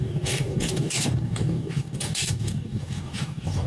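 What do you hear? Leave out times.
Knife chopping and scraping at a fish on a cutting board.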